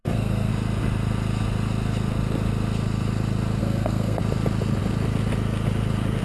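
A steady low engine hum cuts in just after the start, with light scraping and a sharp click about three and a half seconds in from a shovel digging in snow.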